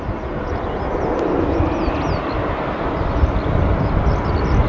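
Distant Boeing 747-400F freighter's four jet engines, a steady low rumble growing slowly louder at the start of its takeoff.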